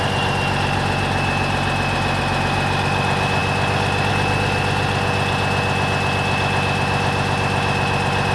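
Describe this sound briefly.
N14 Cummins diesel in a Peterbilt truck running, with a loud, high turbocharger whistle over the engine note.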